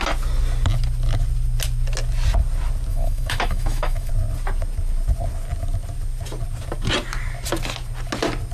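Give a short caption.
Low rumble of a handheld camera being carried, with scattered knocks and clicks from footsteps and handling, about seven in all.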